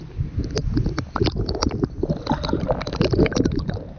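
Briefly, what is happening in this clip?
Muffled sloshing and gurgling of water around a camera held under the surface, with many small knocks and bumps.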